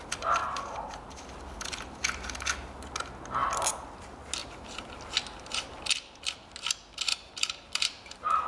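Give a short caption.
Ratchet wrench with a 10 mm socket clicking in quick runs as the ignition coil hold-down bolts are undone, with a few short higher-pitched squeaks in between.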